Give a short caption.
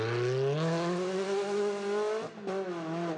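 Supercar engines revving and accelerating one after another, in cut-together clips. The revs rise and fall repeatedly.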